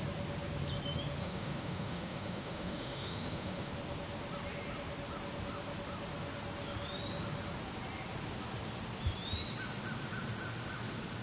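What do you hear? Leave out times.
Steady, high-pitched chorus of summer insects.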